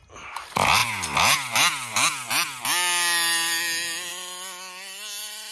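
RC car's Taylor 35cc reed-valve two-stroke engine: a loud burst of engine noise, then several quick surges of revs up and down, then a steady high note that slowly fades and cuts off near the end. The uneven running is the flutter the owner blames on a faulty carburetor.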